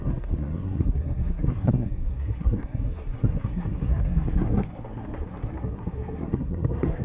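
Wind buffeting the microphone over the rumble of mountain-bike tyres rolling on a dirt and gravel track, with frequent knocks and rattles from the bike over bumps. It eases a little about five seconds in.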